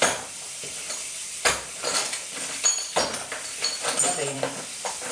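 Water running from a wall tap into a concrete utility sink: a steady splashing hiss. Several sharp clicks and knocks sound at intervals through it.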